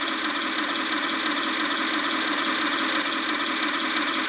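Radio-controlled scale John Deere excavator running with a steady mechanical drone while its boom and bucket move.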